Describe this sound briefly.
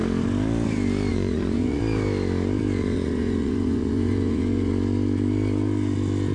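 Off-road trail motorcycle engine running under load as it is ridden, its pitch rising and falling with the throttle.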